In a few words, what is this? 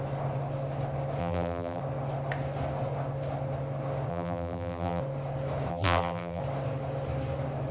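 transfer switch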